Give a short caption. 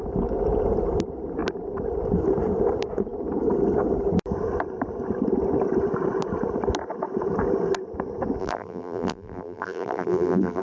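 Muffled underwater sound picked up by a camera in a waterproof housing while snorkeling: water moving and gurgling, with many short sharp clicks scattered throughout.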